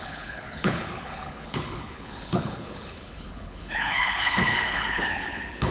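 A basketball bouncing on a concrete court, about seven thuds at uneven intervals. Midway a rooster crows for about two seconds.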